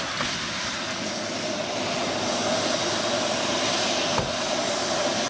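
Cobra helicopter flying, a steady rush of engine and rotor noise with a faint whine that rises slightly; the sound cuts off suddenly near the end.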